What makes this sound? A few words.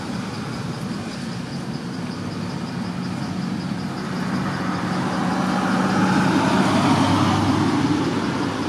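vehicle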